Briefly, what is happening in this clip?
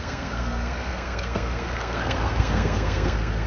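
Diesel engine of a Shantui DH17C2 crawler bulldozer running steadily under load while it works, with occasional knocks and a few brief high squeaks.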